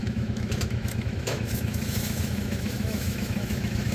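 A small engine running steadily at idle, a low, fast-pulsing rumble, with a short sharp click about one and a half seconds in.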